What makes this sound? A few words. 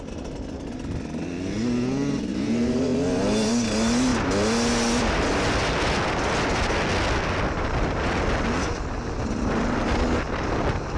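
motorcycle engine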